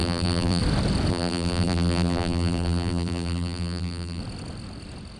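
Motorcycle riding at track speed: engine and wind noise with a steady high whine, fading out over the second half.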